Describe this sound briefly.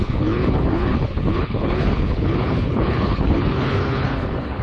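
Two-stroke Yamaha Zuma scooter engine with a 70cc Malossi cast-iron big-bore kit and Malossi expansion-chamber exhaust, ridden hard, its pitch rising and falling over and over as the throttle is opened and closed.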